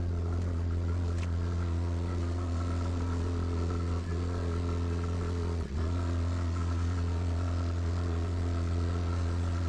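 Suzuki Skydrive Crossover's 113cc single-cylinder engine running steadily under load as the automatic scooter pulls uphill at low speed on a dirt trail, with two brief dips in its note about halfway through.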